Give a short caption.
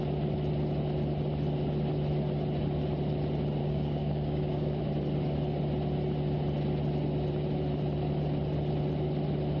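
Cessna 152's four-cylinder Lycoming O-235 engine and propeller running steadily at cruise power, heard loud inside the cockpit, with a constant low drone.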